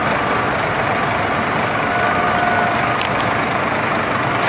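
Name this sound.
dump truck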